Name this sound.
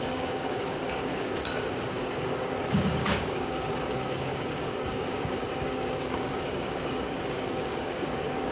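simmering food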